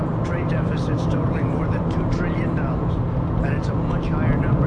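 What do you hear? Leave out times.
Steady engine and tyre drone inside a car cabin while driving at road speed, with a constant low hum.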